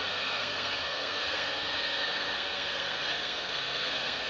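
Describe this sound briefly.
John Deere 8360RT tracked tractor's six-cylinder diesel engine running under heavy load while pulling an eight-furrow reversible plough, with steady track and running noise.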